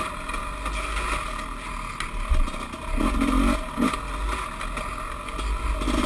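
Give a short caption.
Dirt bike engine running while riding a rough trail, with the clatter and knocks of the bike over rocks and roots.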